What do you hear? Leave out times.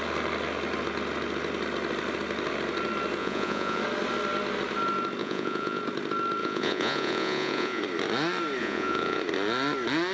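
Chainsaw running continuously while cutting into the trunk of a beech tree.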